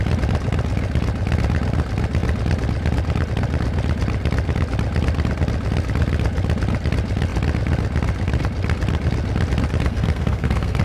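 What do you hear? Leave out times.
Harley-Davidson Forty-Eight's air-cooled 1200 cc V-twin running through a Vance & Hines exhaust while riding, a steady stream of rapid, lumpy exhaust pulses with a deep low end.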